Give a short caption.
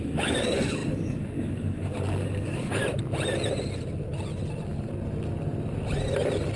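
Electric motors and geared drivetrains of radio-controlled rock crawlers (Axial AX-10 and Wraith) whining as they crawl over boulders and dirt, the pitch rising and falling with throttle. Tyres scrape on rock, and there are several sharp knocks of the trucks against the stones.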